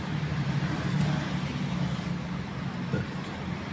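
Steady background noise from the recording: a low hum with an even hiss over it, and no distinct event.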